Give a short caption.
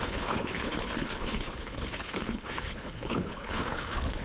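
Mountain bike rolling down a rough, stony trail: tyres crunching over the ground with scattered sharp knocks from the bike, under a steady rumble of wind on the helmet camera's microphone.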